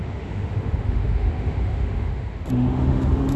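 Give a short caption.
Road traffic at a junction.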